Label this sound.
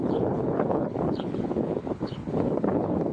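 wind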